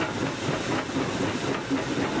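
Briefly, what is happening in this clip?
Tweetsie Railroad No. 12, a narrow-gauge 4-6-0 steam locomotive, heard from inside its cab while running: hissing steam over a fast, even pulsing beat.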